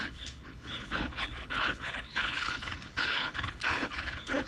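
Golden Retriever puppy panting hard with a rubber toy ball in its mouth: a tremendous breathing sound of quick, uneven breaths. It is panting in the summer heat, which its owner fears could bring on heatstroke.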